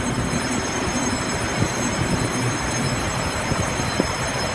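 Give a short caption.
Taiwan Railway EMU800 electric multiple unit rolling slowly beside the platform, a steady rumble with a low hum.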